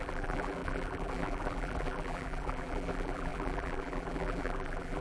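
Steady rush of wind and road noise while riding a motorcycle at speed, the wind buffeting the microphone.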